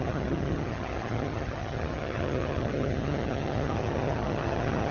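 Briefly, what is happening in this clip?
Fast-flowing Niagara River water washing and splashing over a rocky shore ledge, with steady wind rumbling on the microphone.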